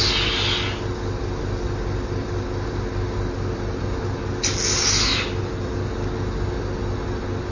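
Facial machine's vacuum suction pump humming steadily under the microdermabrasion handpiece, with two short hisses of air, one at the start and one about four and a half seconds in.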